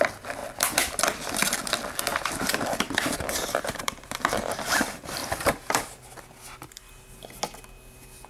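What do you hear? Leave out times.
Cardboard flashlight box being opened and its clear plastic clamshell tray slid out and handled.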